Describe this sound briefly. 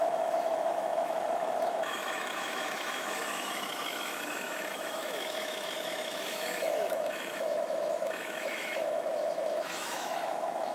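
Electric motors and gearboxes of an RC toy excavator whining as it swings its boom and drives on its tracks, the whine starting, stopping and changing pitch with each movement, with occasional clicks.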